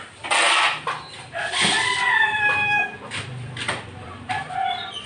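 A rooster crows once, a long call of about a second and a half starting about two seconds in. Just before it comes a short scratch of a pencil stroke marking a paper template on a wooden door.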